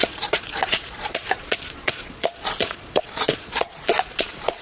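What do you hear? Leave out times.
Wooden pestle pounding garlic cloves in a wooden mortar.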